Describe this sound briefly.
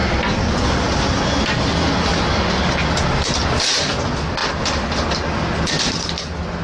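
Steel pry bar levering at the lock of an Xpanda steel security gate: irregular metallic clicks, knocks and creaks as the bar strains the gate's lock and frame, over a steady low rumble.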